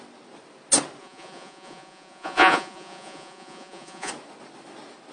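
Three sharp metallic clicks of a steel 1911 barrel bushing and expander die being taken off and handled at a bench vise, about a second apart; the middle one, near the middle, is the loudest.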